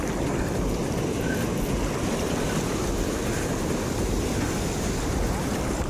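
Surf water rushing and splashing against a camera held at the water's surface, with a steady low rumble on the microphone from the moving water and wind.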